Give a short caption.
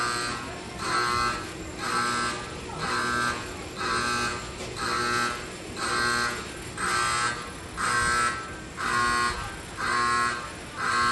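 Railway emergency alarm buzzing at a station in an even, repeating on-off pattern of several stacked tones, a sign that an emergency stop has been triggered.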